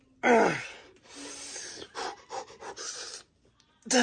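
A man grunting with effort on each rep of a heavy one-arm dumbbell row: two short grunts that fall in pitch, about half a second in and near the end, with hard panting breaths between them.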